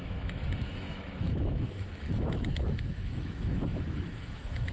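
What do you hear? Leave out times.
Wind rumbling on the microphone during a bicycle ride, with scattered clicks and rattles from the bike.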